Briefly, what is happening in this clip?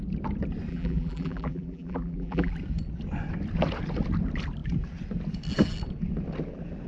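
Wind buffeting the microphone and water lapping against a kayak hull, with scattered clicks and knocks from a spinning reel being wound while a fish is played on a bent rod.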